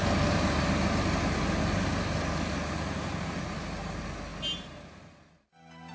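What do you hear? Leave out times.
Diesel engines of an asphalt paver and the tipper lorry feeding it, running steadily as a dense mechanical drone.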